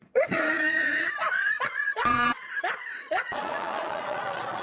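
Laughter in bursts, with a short buzzing sound about two seconds in, then a steady noisy stretch from about three and a half seconds on.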